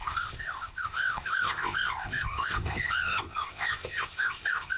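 Young puppies whimpering and squeaking in a rapid run of short, high, arching cries, several a second, starting about half a second in.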